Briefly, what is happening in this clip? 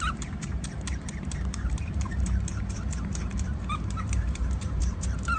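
Otter pup drinking from a baby bottle: a rapid run of small wet clicks from its sucking, with short high squeaks in little clusters now and then.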